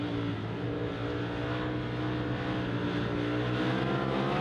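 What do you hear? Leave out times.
Ducati Panigale V4 sport bike's V4 engine revving hard through a series of corners. The pitch climbs on each burst of acceleration and drops away on the shifts and roll-offs.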